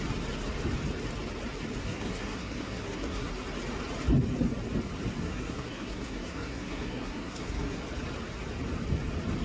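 Heavy rain falling steadily on the roof of a parked truck, heard from inside the cab, with one short loud low thump about halfway through.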